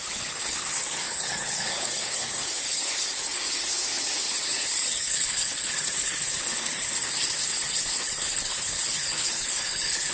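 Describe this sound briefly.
Electric demolition hammer breaking up a concrete slab, hammering continuously with a few brief dips in level.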